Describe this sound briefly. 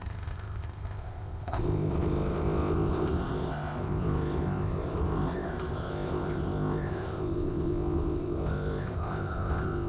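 ATV engine running under changing throttle while riding a dirt trail, its pitch rising and falling.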